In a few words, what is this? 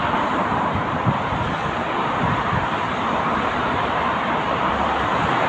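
jet airliner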